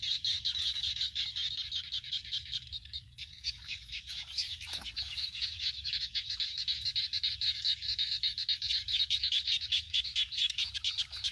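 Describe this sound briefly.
Chorus of frogs calling: many overlapping trains of rapid high-pitched pulsed calls, swelling and easing in waves.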